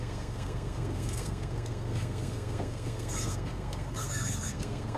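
A boat's engine running steadily with a low, even hum, with short high-pitched hissing bursts a few times near the middle.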